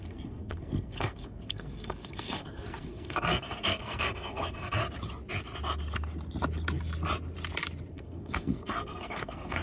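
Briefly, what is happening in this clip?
American bully dog gnawing a flat piece of wood, with its panting breaths and scattered sharp cracks and crunches of the wood under its teeth.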